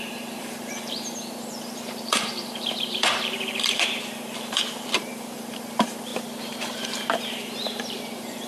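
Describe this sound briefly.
Hatchet splitting short logs into kindling on a wooden chopping block.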